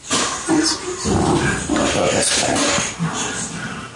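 A dog whimpering in several short sounds.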